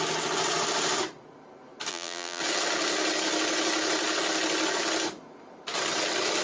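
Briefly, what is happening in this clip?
Small electric motors and gear train inside a Decca navigation indicator whirring while they drive the latitude and longitude counter drums to new settings. The sound comes in four runs separated by brief stops.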